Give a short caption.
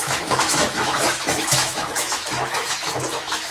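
Water sloshing and splashing in a small basin as a cat paddles and shifts about in it, with irregular splashes throughout.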